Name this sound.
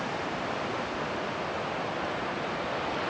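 wind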